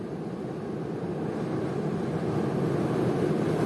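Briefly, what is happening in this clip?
Container freight train hauled by a Breda Marelli E-32 electric locomotive rolling across a steel truss bridge.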